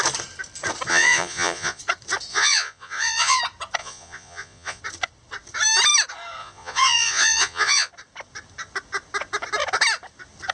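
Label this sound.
chicken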